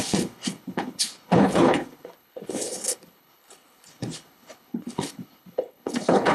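Cardboard board-game boxes being handled on a wooden tabletop: a box is set down with a thump about one and a half seconds in, with rustling and light knocks around it, and a louder burst of handling near the end as the next box is picked up.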